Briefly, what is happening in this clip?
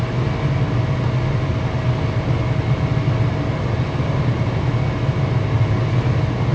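Steady low background hum with a faint, constant higher whine, unchanging throughout.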